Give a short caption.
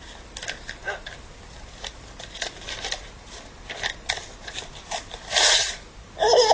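Recorded baby belly-laughing, played back through a speaker, in repeated fits set off by paper being torn. The first part holds only short sharp tearing noises.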